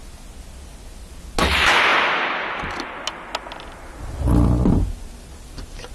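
A single sharp shot from a scoped CZ .22 LR rifle, echoing for about a second and a half in a walled indoor range. A few light clicks and a short rattle of handling the rifle follow.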